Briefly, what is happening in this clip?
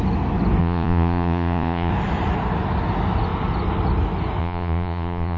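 Steady rumble of road traffic passing.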